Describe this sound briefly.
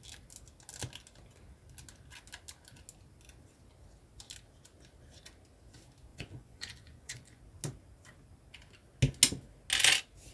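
Plastic LEGO bricks clicking and snapping as they are fitted together by hand, in irregular light clicks.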